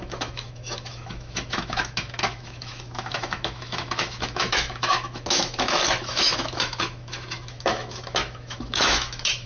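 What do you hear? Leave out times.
Hand screwdriver clicking and scraping on screws, circuit boards and the sheet-steel chassis of a Sony DVD player being dismantled.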